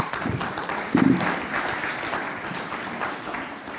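Audience applauding, a dense round of clapping in a hall. About a second in there is a brief louder sound close to the microphone.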